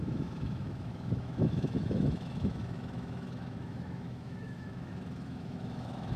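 A steady low engine hum, with irregular gusts of wind buffeting the microphone, heaviest in the first few seconds.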